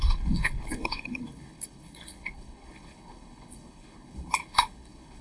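A pen being handled over graph paper on a desk: a sharp click, a second or so of rustling and bumping as the hand moves in, a few small ticks, then two sharp clicks close together about four and a half seconds in.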